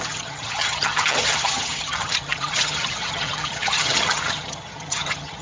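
Water splashing and trickling as a large bamboo fish trap is hauled out of shallow river water, with water running out through its slats and legs wading in the shallows. A steady low hum runs underneath.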